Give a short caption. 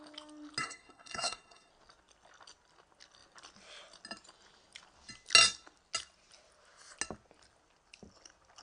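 Close-up eating sounds: chewing and slurping of instant noodles, with forks and spoons clinking and scraping on ceramic plates.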